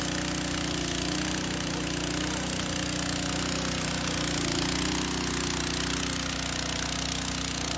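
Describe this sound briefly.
Portable trash pump's small gasoline engine running steadily at constant speed, drawing pool water for the firefighters' hose lines, with a steady hiss of water spray over it.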